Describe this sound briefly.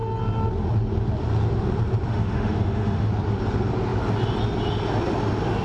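Steady city street traffic noise, with vehicle horns honking briefly a few times.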